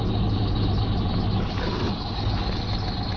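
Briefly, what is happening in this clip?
Heavy diesel engine idling steadily.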